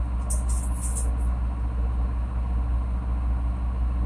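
A boat's diesel engine running steadily as a low, even drone. A few brief high hisses come in about a second in.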